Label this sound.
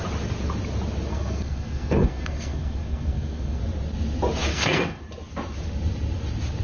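pouring milk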